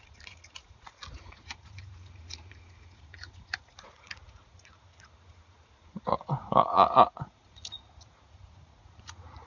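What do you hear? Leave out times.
Red fox biting and chewing a dead mouse: a scatter of small clicks and crunches.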